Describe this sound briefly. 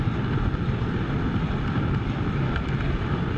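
Steady rumble and clatter of an O-gauge model train's wheels rolling on three-rail track, heard close up from a car riding the train.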